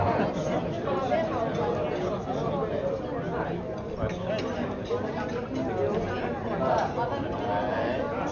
reception at Hotel Saga after Helga's funeral, Rekjavik, Iceland, 03.July.2008